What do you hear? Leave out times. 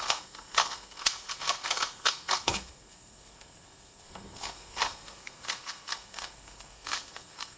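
A 3x3 Rubik's cube being turned very fast in a speedsolve: rapid runs of plastic clicks and clacks from the turning layers.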